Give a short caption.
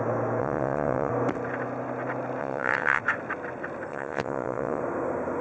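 Car cabin noise while driving at highway speed: steady engine and tyre hum.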